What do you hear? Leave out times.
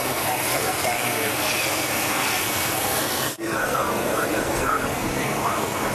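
Steady rumble and hiss of a van driving, heard from inside the back of the van.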